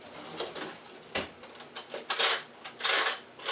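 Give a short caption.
Kitchen handling sounds.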